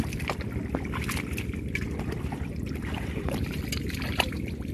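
Hands digging and squelching in wet canal mud, a few faint wet clicks over a steady low rumble of wind on the microphone.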